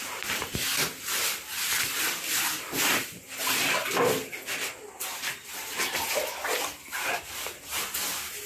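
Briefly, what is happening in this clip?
Paintbrush scrubbing paint onto a rough plastered wall in repeated short strokes.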